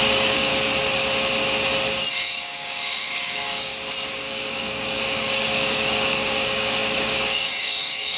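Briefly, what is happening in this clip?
Table saw running and cutting notches into a wooden gear blank held in an indexing jig.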